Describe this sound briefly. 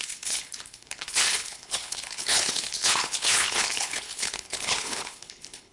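Foil wrapper of an Upper Deck Series 2 hockey card pack crinkling and tearing as it is ripped open and the cards are pulled out.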